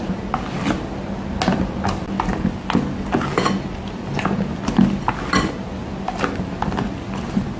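Spatula folding meringue into chiffon cake batter in a glass bowl: faint soft squelches of the wet batter and irregular light clicks of the spatula against the glass, with two sharper knocks around the middle.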